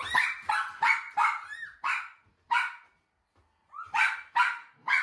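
Toy poodle barking in short yaps: a quick run of about seven, a pause of over a second, then three more.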